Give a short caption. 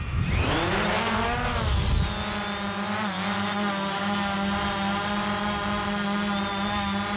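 Small folding quadcopter drone: its propellers spin up with a rising whine as it lifts off, the buzz fades as it flies off, and it grows louder again as it comes back and lands.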